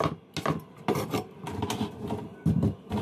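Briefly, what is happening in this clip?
Steel cleaver chopping peeled pumpkin into bite-size cubes on a wooden cutting board.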